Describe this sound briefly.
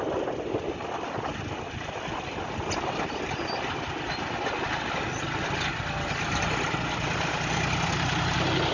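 John Deere 5310 tractor's three-cylinder diesel engine running steadily under load while pulling a reversible plough through the soil.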